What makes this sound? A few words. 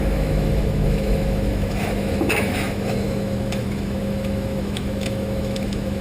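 hair clipper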